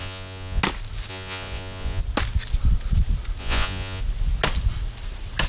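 Machete chopping into a stick of hard wood: four sharp chops, unevenly spaced.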